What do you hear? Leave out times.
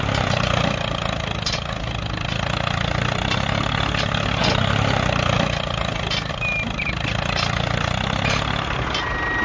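Tractor engine running steadily as the mini tractor drives.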